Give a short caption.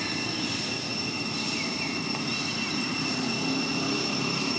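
Outdoor ambience in the open.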